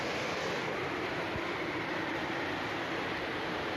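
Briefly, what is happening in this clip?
Muddy flash-flood water rushing in a steady, loud torrent beneath a bridge.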